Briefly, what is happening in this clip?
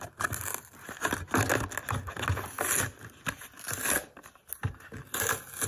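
Cardboard backing of a Hot Wheels blister pack being torn and peeled away from its plastic blister, with crackling and crinkling of the plastic, in irregular bursts with short pauses between.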